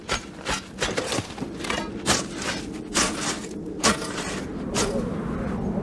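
A hand tool chopping and scraping at frozen gravel and packed snow: a run of sharp, uneven strikes about every half second, stopping about five seconds in. A steady hiss with a faint tone comes in near the end.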